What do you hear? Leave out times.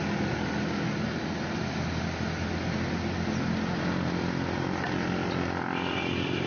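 A steady engine hum from a motor running somewhere off-picture.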